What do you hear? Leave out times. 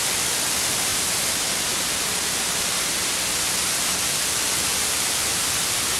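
Steady, even hiss with a faint low hum underneath; no clear engine sound stands out.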